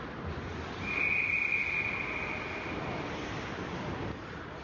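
Ice hockey referee's whistle, one long blast of about two seconds stopping play, over steady arena background noise.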